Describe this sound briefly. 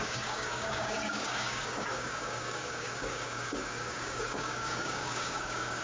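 Water running steadily in a small bathroom, a constant hiss like a toilet cistern or tap filling.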